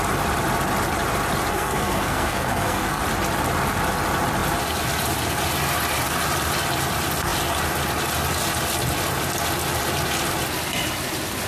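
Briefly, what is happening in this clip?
Pork pieces simmering in thick char siu sauce in a frying pan: a steady bubbling sizzle as the sauce reduces, shifting in level a couple of times.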